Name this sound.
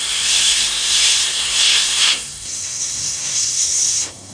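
airbrush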